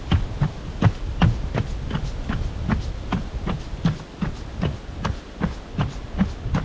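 A runner's footsteps striking a boardwalk at a steady pace, close to three footfalls a second, over a low steady rumble.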